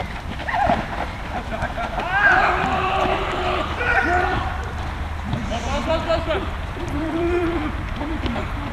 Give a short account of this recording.
soccer area behind the Kalkberg, an artificial hill created out of the waste of a chemical plant. youngsters playing, monday evening. (tech: Olympus LS5, Primo EM172)